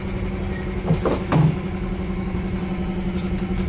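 Steady low mechanical hum, with a few short knocks about one and a half seconds in as a corrugated vacuum hose is handled in a cardboard box.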